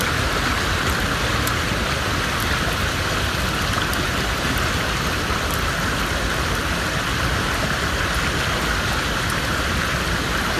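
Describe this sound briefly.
Wood campfire burning.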